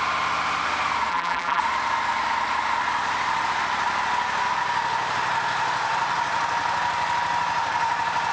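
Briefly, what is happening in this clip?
Buell 1125CR's liquid-cooled Rotax 1125 cc V-twin idling steadily.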